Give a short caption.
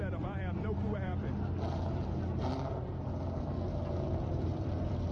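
Drag-race cars idling at the starting line.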